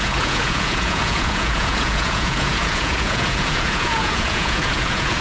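Steady rush of running water with a low rumble underneath, and a faint short chirp about four seconds in.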